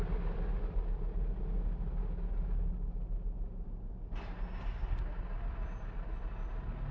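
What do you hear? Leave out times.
English Electric diesel engines of a pair of Class 37-type locomotives heard rumbling as they pull away into the distance, the low drone holding on while the higher sound thins out.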